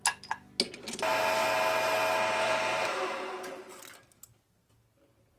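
Small metal lathe running with a steady machine whine, a few clicks just before it starts. About two and a half seconds in it stops and winds down, fading out over a second or so.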